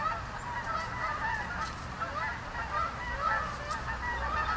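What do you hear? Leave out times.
A large flock of geese honking, many overlapping calls at once without a pause.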